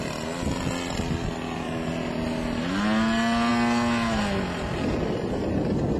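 DLE 55 single-cylinder two-stroke gas engine and propeller of an RC aerobatic biplane in flight. It runs steady, then revs up sharply about two and a half seconds in and eases back down a second and a half later.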